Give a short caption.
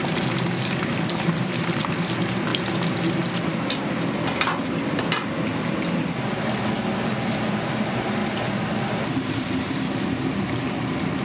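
Food frying and sizzling in a pan, with metal utensils clinking against it a few times, over a steady low hum.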